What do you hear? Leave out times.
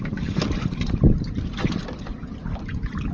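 Water lapping against a small wooden boat's hull and wind buffeting the microphone, with scattered light knocks and clicks throughout as a longline is hauled in by hand.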